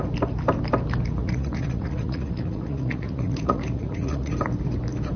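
Domestic cat eating wet pâté cat food from a dish: faint, irregular wet chewing and lip-smacking clicks.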